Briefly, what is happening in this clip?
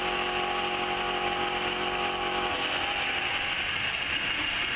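Automatic-feed laser cloth-cutting machine with two cutting heads running.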